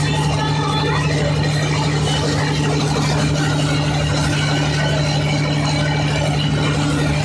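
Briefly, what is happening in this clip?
Fishing boat's inboard engine running steadily under load while towing a broken-down boat, a constant low drone with the wake's splashing hiss over it.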